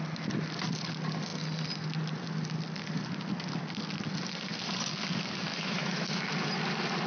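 Bicycle rolling over cracked asphalt: steady tyre and road noise with a scatter of small crackles and ticks, growing louder over the second half.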